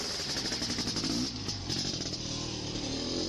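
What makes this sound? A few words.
vehicle engine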